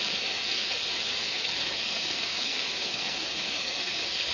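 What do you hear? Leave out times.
A steady, even hiss with no distinct events standing out.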